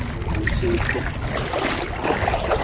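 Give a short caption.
Shallow seawater sloshing and lapping as someone wades through it, over a steady low rumble.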